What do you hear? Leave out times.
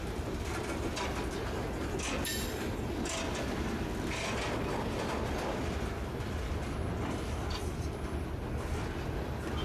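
A cut of covered hopper cars being shoved past on steel wheels.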